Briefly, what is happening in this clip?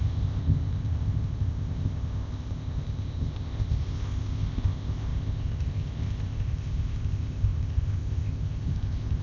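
Intense thunderstorm wind buffeting a moving car, mixed with the car's low road rumble, heard from inside the cabin.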